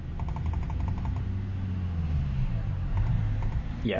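Computer keyboard typing: a quick run of about ten light key clicks about half a second in and a few more near the end, over a low steady hum.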